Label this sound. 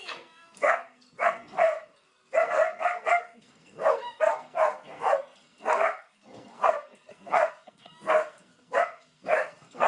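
dog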